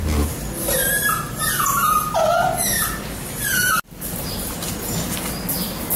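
Miniature pinscher whining in several short, high, rising and falling whines, eager for the food it is waiting for.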